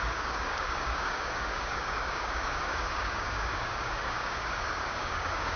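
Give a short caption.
Steady rush of a fast-flowing river running over stones, with a low rumble of wind on the microphone.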